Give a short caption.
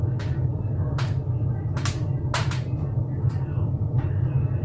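A low steady hum with several sharp clicks at irregular intervals.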